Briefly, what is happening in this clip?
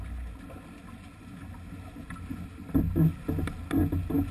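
Sailing yacht under way under sail: water rushing and splashing along the hull, with wind buffeting the microphone in irregular gusts.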